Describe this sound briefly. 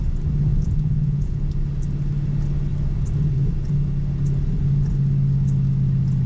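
Roush Mustang's engine and road noise heard from inside the cabin while driving, a low steady drone whose pitch drifts gently up and down with speed.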